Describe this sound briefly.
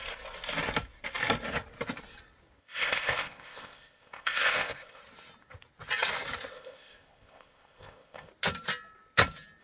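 Long-handled shovel scraping and scooping stony soil in repeated strokes.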